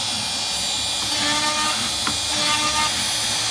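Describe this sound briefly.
Shapeoko 3 CNC router running with its spindle spinning steadily.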